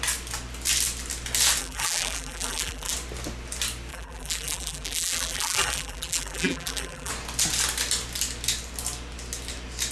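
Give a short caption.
Foil wrappers of 2021 Topps Chrome Formula 1 trading-card packs crinkling as they are torn and handled.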